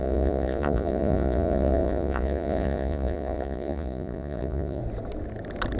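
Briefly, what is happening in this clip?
Off-road vehicle's engine running under load through a muddy water crossing, its pitch rising and falling as it pulls through, with water washing over the body and a few sharp knocks from the chassis.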